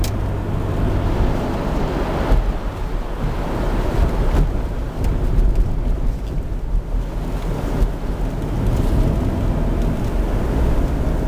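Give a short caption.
Cabin noise inside a Jeep Grand Cherokee at highway speed: a steady drone of road, tyre and engine noise.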